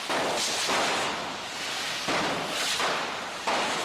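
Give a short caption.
Hand-held cordà fireworks (the traditional Bocairent canes) spraying sparks, making a dense hissing rush.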